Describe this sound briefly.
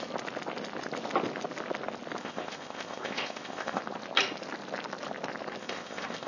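Seafood, beef and chicken broth boiling in a large hotpot: a steady, dense bubbling crackle.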